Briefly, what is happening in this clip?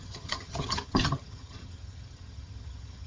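Wooden spoon stirring and scraping thick caramel-chocolate sauce in a ceramic-coated frying pan.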